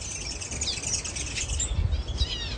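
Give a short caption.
Many small aviary birds, finches and softbills, chirping and calling over one another in short high notes and trills.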